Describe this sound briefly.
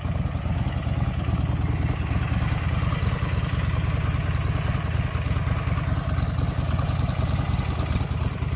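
Buell Firebolt XB12R's air-cooled V-twin running steadily at idle.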